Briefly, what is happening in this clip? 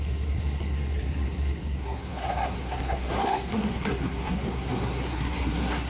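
A heavy diesel engine runs steadily under everything.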